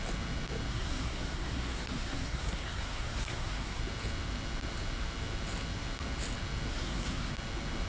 On a footpath nearby a cow pasture with an electric fence. The sound of cows eating the meadow, the soft gurgling of a nearby small stream in the background and the permanent electric pulse of the electric fence. In the far distance the sound of the church bells.
Pintsch, Kuhweide und elektrischer Zaun
Auf einem Fußweg nach einer Kuhweide mit einem elektrischen Zaun. Das Geräusch von fressenden Kühen, das sanfte Gurgeln eines nahen Baches im Hintergrund und der ständige elektrische Schlag des Elektrozauns. In der Ferne das Läuten von Kirchenglocken.
Pintsch, pâture pour les vaches et clôture électrifiée
Sur un chemin a proximité d’une pâture pour vaches avec une clôture électrifiée. Le bruit de vaches broutant dans la prairie, le doux glouglou d’un petit ruisseau dans le fond et les décharges électriques régulières de la clôture sous-tension. Dans le lointain, on entend sonner les cloches d’une église.